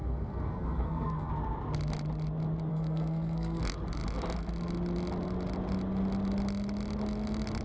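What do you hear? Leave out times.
BMW 325i E90 race car's straight-six engine under hard acceleration, heard inside the stripped cabin, its pitch climbing and dropping back at each upshift several times over. A few sharp clicks sound early on.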